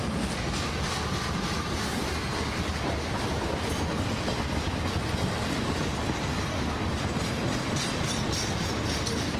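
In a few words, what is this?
freight train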